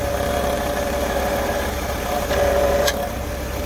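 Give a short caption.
Car engine idling in Drive against the brake, with a few sharp metallic knocks from a loose heat shield on the catalytic converter, the source of the exhaust rattle at idle.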